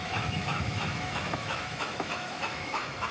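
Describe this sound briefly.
Ffestiniog Railway narrow-gauge steam locomotive hissing steam steadily, with a held whistling tone in the hiss.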